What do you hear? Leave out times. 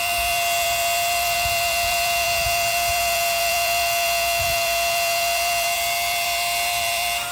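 Vevor 1/10 HP 115 V water transfer pump running with a steady electric whine under load, with water from the hose spraying onto grass.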